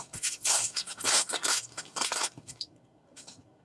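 Foil wrapper of a 2014 Topps Chrome trading card pack being torn open and crinkled by hand: a run of crackling rips that trails off about two and a half seconds in.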